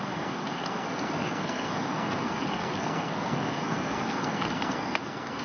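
Night insects trilling in a high, pulsing chorus over a steady rushing noise, with a few light clicks of spoons against metal bowls near the end.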